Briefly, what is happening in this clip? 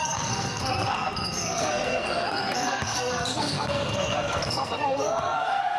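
Basketball bouncing on a hardwood gym floor during a game, mixed with players' voices, all echoing in a large indoor hall.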